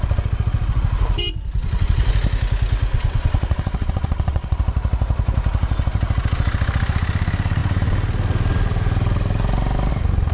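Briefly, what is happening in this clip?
Honda H'ness CB350's single-cylinder engine running through a modified silencer, a steady, rapid exhaust thump with wind buffeting the microphone.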